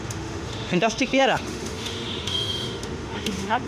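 Street ambience: a steady bed of traffic noise, with a person's voice calling out about a second in and a short high-pitched tone a little after the middle.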